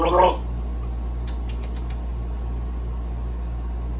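A man gargles briefly with a mouthful of drink at the very start, then only a steady low hum remains.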